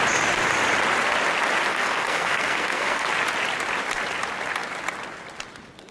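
Applause: dense crackling clapping that fades out over the last second and a half.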